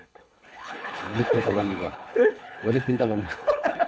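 Chuckling and laughter mixed with a few spoken words, starting about a second in, with a few sharp clicks shortly before the end.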